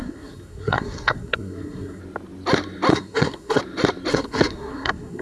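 Airsoft guns firing single shots as sharp pops: a few scattered shots, then a quick string of about seven at roughly three a second, then one more.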